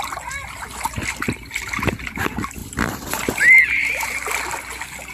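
Shallow seawater splashing and trickling in short, irregular strokes, as of someone wading over rocks.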